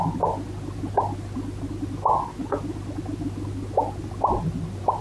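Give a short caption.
Mouth pops: hollow plopping sounds made with the lips in imitation of a fish gulping, about nine of them, irregularly spaced.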